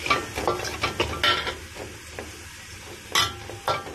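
A spatula scraping and clinking against a metal wok as minced garlic is stirred in hot oil, over a light sizzle. A handful of sharp strokes, the loudest about one and a half seconds in and again past three seconds.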